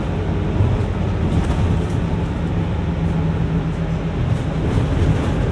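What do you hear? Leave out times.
Mercedes-Benz city bus heard from inside.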